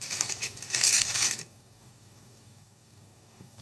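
Rustling, scraping handling noise from hands moving things on the workbench and handling the camera, lasting about a second and a half. After that, only a faint steady low hum remains, with one small click near the end.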